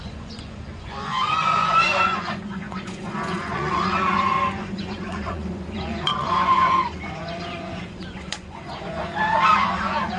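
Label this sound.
poultry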